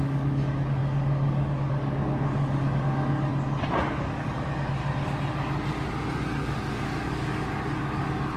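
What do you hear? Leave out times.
Steady low hum with overtones, like a motor or engine running.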